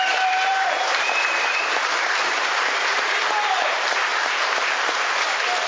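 An audience applauding steadily, a room full of hands clapping.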